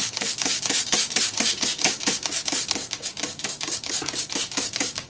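Hand trigger spray bottle pumped rapidly onto a sponge, about five short hissing squirts a second, stopping about five seconds in.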